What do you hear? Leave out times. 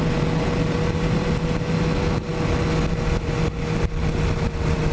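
Suzuki GSX-R sportbike's inline-four engine running at steady cruising revs, heard with the rush of riding at road speed.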